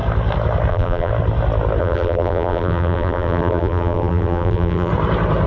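Firefighting helicopter flying overhead with a water bucket slung beneath it: a steady, fast rotor beat over a constant engine drone.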